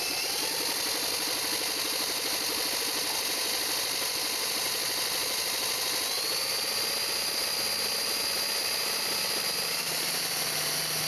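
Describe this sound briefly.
HO-scale GP-38 model locomotive's small electric motor whining steadily.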